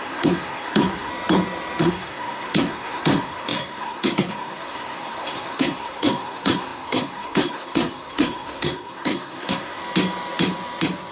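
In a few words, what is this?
hammer on anvil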